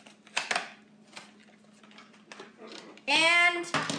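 Toy-car packaging crackling and clicking as a die-cast car is worked out of it, with a sharp crackle about half a second in and fainter crackles after. A short vocal sound near the end is louder than the packaging.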